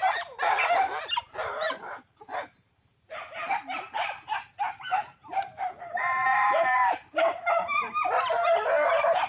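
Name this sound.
dog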